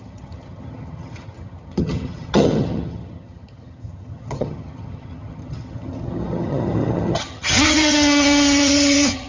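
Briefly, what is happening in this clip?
A few sharp metal clanks around a large lathe chuck as it is turned with a bar.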